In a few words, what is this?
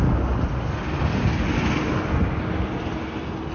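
wind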